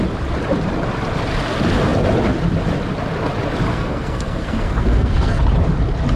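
Wind buffeting the microphone over water splashing and sloshing against the hull of a small fishing boat at sea, rising and falling unevenly.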